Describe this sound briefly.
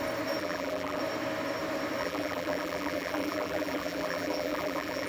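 Engine lathe running steadily while a grooving tool cuts rings into a spinning metal bar for a hose barb: a steady metallic whine over machine noise.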